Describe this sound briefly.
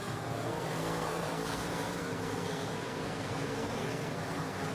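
Dirt-track modified race cars' V8 engines running hard around the oval, the engine note rising and falling as the cars go through the turns and swelling louder several times as they come past.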